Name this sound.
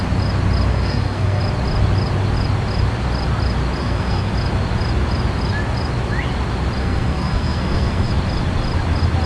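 cricket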